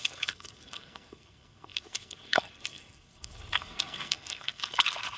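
Footsteps crunching and squishing on wet creek gravel and mud: a string of irregular clicks and crunches, busiest about four and a half seconds in.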